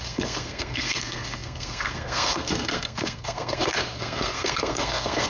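A cardboard product box is handled and opened: irregular scraping and rustling of the card flaps, with a few sharp clicks and taps, the sharpest about two-thirds of the way through.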